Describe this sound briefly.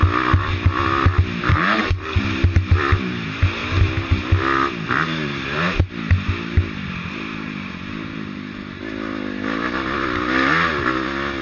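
Honda CRF250 dirt bike's single-cylinder four-stroke engine revving up and down over and over as it is ridden around a motocross track.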